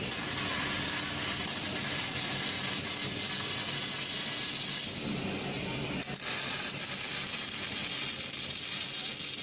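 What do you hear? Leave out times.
Robotic wire-fed arc welding torch laying a continuous weld, a steady hissing crackle of the arc with a faint steady hum beneath it.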